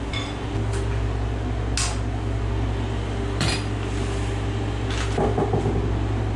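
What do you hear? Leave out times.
Hand tools on metal parts during a rear differential gear install.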